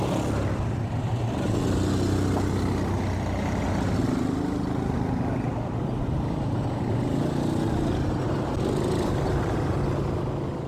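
Several quad bikes (ATVs) driving past in a line, their small engines running continuously with the engine note stepping up and down as the riders work the throttle.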